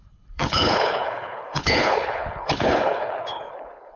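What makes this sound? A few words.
pistol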